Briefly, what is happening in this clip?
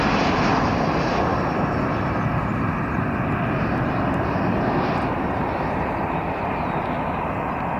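Four-engine Airbus A340 jet on final approach, its engines running throughout.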